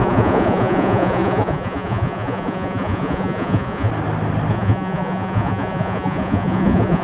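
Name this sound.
ambient noise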